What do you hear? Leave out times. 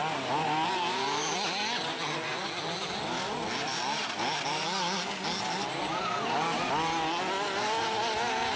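Several large-scale (1:5) off-road RC buggies' small two-stroke petrol engines racing together. Each one revs up and down as it brakes and accelerates, and their buzzing pitches weave over one another.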